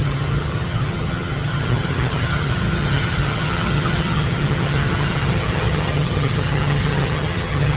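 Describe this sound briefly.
Street traffic noise from cars and scooters on the road alongside: a steady, continuous low rumble.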